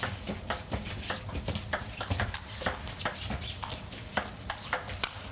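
Celluloid-plastic table tennis ball in a fast rally, ticking sharply off the rubber-faced rackets and the table two or three times a second.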